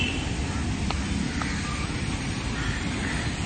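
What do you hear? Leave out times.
Busy city street traffic: engines running steadily.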